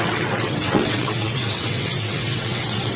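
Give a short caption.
Wet clothes being scrubbed, squeezed and sloshed by hand in a plastic basin of water, over a steady low hum.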